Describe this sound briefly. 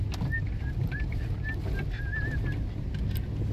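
A car rolls along a gravel dirt road, heard from inside the cabin: a steady low engine and tyre rumble.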